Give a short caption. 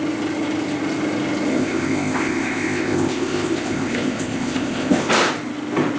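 Bagel-forming machine running with a steady motor hum, a few sharp knocks over it.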